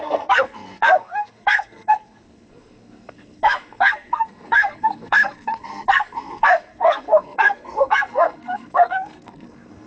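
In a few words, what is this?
dog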